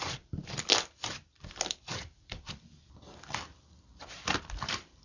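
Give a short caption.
A thick, clay-mixed cookie-dough slime being squeezed, stretched and poked by hand, giving irregular crackly pops and squishes with short pauses between them.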